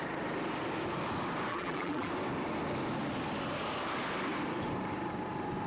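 Loud, steady vehicle engine and road noise with no break.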